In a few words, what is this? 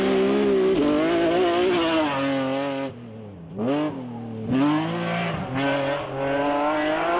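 car engine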